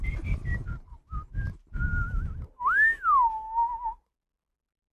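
A person whistling a short tune: a string of brief notes with slides between them, then a longer note that swoops up and back down, stopping a little over three and a half seconds in.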